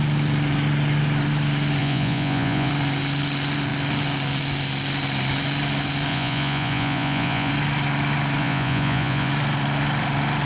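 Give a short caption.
Fordson diesel tractor engine running hard under full load as it hauls a weight-transfer sled, a steady deep drone.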